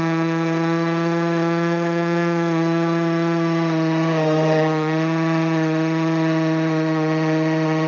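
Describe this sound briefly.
Engine of a radio-controlled airplane running steadily in flight, picked up by an onboard camera, with rushing wind. The engine note holds an even pitch, dipping slightly a few times.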